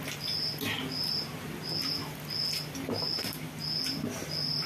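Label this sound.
cricket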